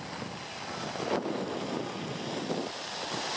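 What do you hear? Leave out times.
Wind rushing over the microphone: a loud, noisy rush with no clear tone that swells and eases in gusts.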